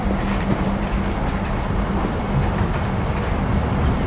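Footsteps walking at a steady pace on a paved concrete path, faint and evenly spaced, over a low steady hum.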